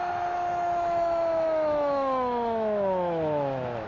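Brazilian TV football commentator's long drawn-out goal cry, "goool": one held shout, steady at first, then sliding down in pitch until it runs out near the end.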